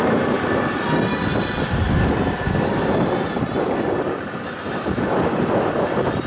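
Motorcycle riding along a street: the engine running steadily under a loud rush of wind buffeting the microphone.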